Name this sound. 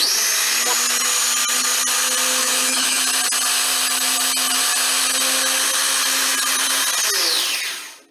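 chain sharpener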